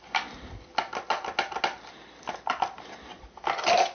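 Glock pistol with a SureFire X300 Turbo weapon light clicking and knocking against a Safariland 6360 RDS polymer duty holster as it is seated and worked in the holster. It is drawn out near the end with a louder clatter.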